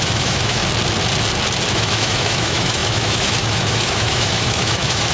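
Heavy rain pelting a car's roof and windshield, heard from inside the moving car, with a steady low hum of the car and its tyres on the wet highway underneath.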